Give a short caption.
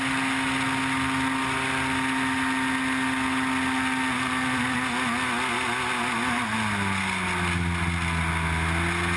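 Electric motor and propeller of an E-flite T-34 Mentor RC plane, heard from a camera on the airframe.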